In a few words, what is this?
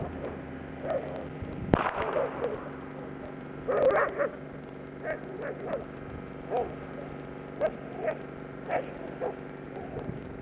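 dog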